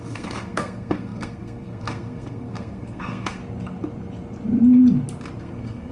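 Close-miked chewing of crunchy pork cartilage (odolbbyeo), with scattered crisp crunches. About five seconds in comes a short hum that holds and then drops in pitch, the loudest sound.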